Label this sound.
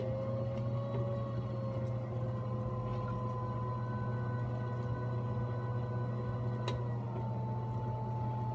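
pottery wheel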